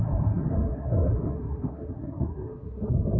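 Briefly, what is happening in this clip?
Thunderstorm.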